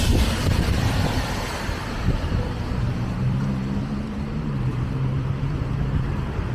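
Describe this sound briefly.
Downtown street traffic on wet roads.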